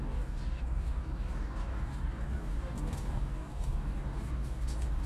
Michaelkirchpl., Berlin, Deutschland - Engeldamm Legiendamm
Engeldamm_Legiendamm
Recording position is the first park bench if you take the entrance Engeldamm and Legiendamm.
28 November